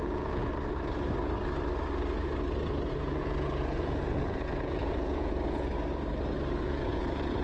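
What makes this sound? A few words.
engine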